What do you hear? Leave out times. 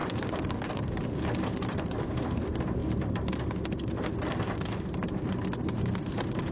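Rain striking a moving car's roof and windscreen, heard from inside the cabin as a dense, steady run of small ticks over a low, even rumble of tyres on the wet road.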